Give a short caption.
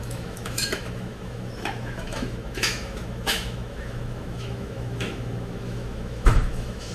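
Light clicks and taps of kitchen handling over a steady low hum.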